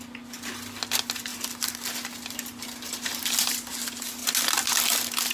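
Plastic packaging of a box of peanut butter Girl Scout cookies crinkling as it is handled: scattered crackles, denser and louder in the last two seconds, over a faint steady hum.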